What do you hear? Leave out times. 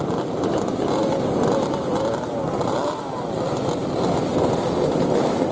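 A procession of vintage Jawa two-stroke motorcycles, some with sidecars, riding past one after another, their engines running together in a dense, continuous drone. Now and then a bike's engine rises and falls in pitch as it is revved.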